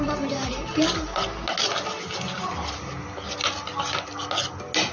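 A metal spoon stirring thick gram-flour pakora batter in a bowl, with irregular clinks and scrapes against the bowl and a quick run of knocks about five seconds in.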